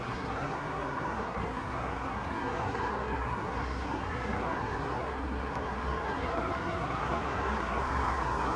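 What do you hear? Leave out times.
Road traffic passing by.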